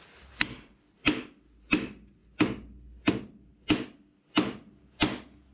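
Hammer blows on a wooden block held against a David Brown 996 tractor's brake anchor peg, driving the peg into the brake backplate. Nine steady, evenly spaced strikes, about one and a half a second, starting under half a second in.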